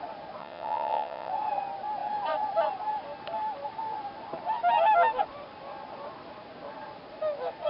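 A flock of whooper swans calling: many overlapping calls, thickest about four and a half seconds in and again near the end.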